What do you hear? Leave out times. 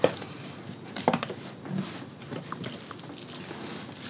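Cardboard box being opened and unpacked by hand: scattered light knocks and scrapes of the cardboard flaps, with the crinkle of plastic wrapping around the papers inside.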